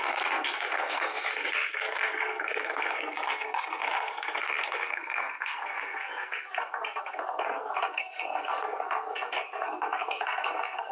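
Battery-powered Hexbug toy buzzing and rattling as it vibrates across a hardwood floor, a dense run of fine rapid ticks. The sound drops out briefly just after the start, and there is one sharp knock near the end.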